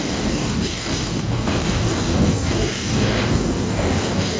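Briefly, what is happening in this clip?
Freight train passing close, led by an EMD GP40 diesel locomotive.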